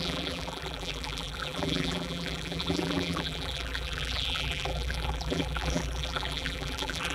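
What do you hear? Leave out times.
Water trickling steadily, with a few short high calls from small birds at a seed feeder scattered through it.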